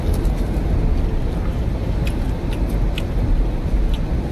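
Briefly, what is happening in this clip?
Steady low rumble of a car driving on a wet road, heard from inside the cabin, with scattered sharp ticks of raindrops striking the windscreen.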